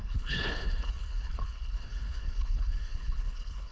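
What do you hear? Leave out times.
Kayak paddle strokes.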